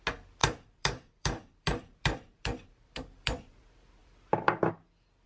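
A small mallet tapping a steel pin punch about nine times at an even, unhurried pace, driving a trigger-housing pin out of a Browning X-Bolt rifle's action. A quick pair of sharp metallic clicks follows near the end.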